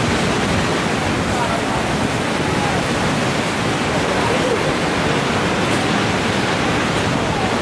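Ocean surf breaking on the reef, a steady, unbroken rushing noise, with faint voices in the background.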